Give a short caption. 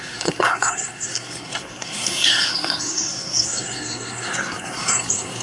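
Fishing tackle handled at the waterside.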